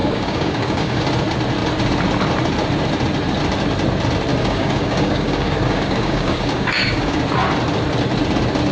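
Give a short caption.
Diced onion sizzling steadily in olive oil in a nonstick frying pan as it softens, with a few light knocks of a wooden spatula stirring it.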